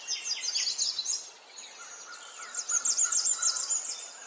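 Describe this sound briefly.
Birds chirping and trilling in repeated bursts of rapid high chirps, over a faint steady hiss.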